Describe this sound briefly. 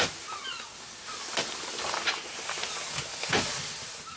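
A few sharp knocks and clicks.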